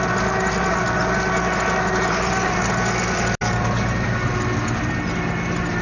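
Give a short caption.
Case IH 1056XL tractor's six-cylinder diesel running steadily under load while pulling a harrow, heard from inside the cab.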